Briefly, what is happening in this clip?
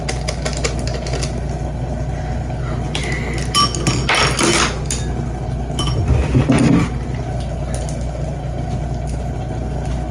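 Instant-noodle sauce and seasoning packets being torn open and squeezed out over a small electric cooking pot, with crinkling and a few sharp clinks and knocks against the pot.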